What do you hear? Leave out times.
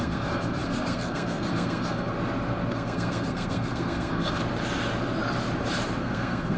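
Pencil or marker rubbing on paper while colouring, over a steady low electrical hum.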